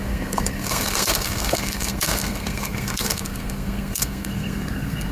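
Wood campfire crackling in a fire pit: a handful of sharp pops at irregular intervals, the loudest near two and a half, three and a half and four and a half seconds in, with a brief soft hiss of burning wood about a second in.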